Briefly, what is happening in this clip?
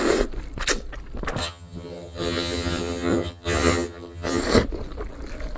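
Close-miked eating sounds: irregular wet chewing and slurping, broken by many sharp mouth-smacking clicks.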